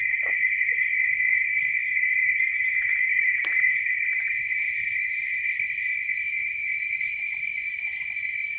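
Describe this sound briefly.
A steady, high-pitched chorus of crickets trilling without a break, with short lower calls of frogs scattered through it and a couple of faint clicks.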